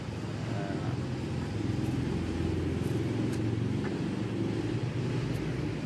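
A motor vehicle's engine running steadily as a low rumble, with a few faint clicks.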